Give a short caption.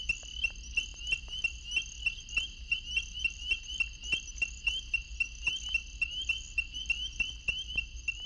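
Ornate chorus frogs calling: a regular series of sharp, repeated chirp notes, played back from a vinyl record of field recordings.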